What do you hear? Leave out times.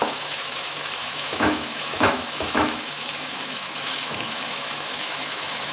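Chopped tomatoes and fried onions sizzling in hot oil in a non-stick wok, a steady frying hiss, as a spatula stirs them.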